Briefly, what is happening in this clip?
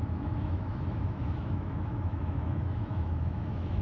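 Steady road noise inside a moving car: a low rumble from the engine and from the tyres on wet pavement.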